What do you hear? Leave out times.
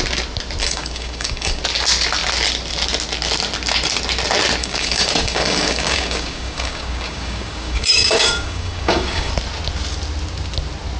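Plastic wrapping of a packet of cheese slices crinkling as it is handled and opened.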